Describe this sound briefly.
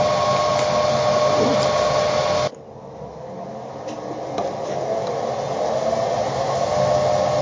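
A milling machine runs as an end mill takes a decent cut on a brass rod held in a hex collet block, machining a flat of a hex.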